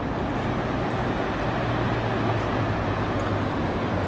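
Steady outdoor background rumble with a constant low hum and no distinct events.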